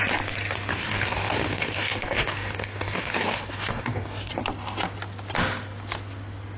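Handling noise of a hand-held video camera being moved about: scattered clicks and knocks over rustling, with a steady low hum underneath. The knocks stop about five and a half seconds in, leaving only the hum.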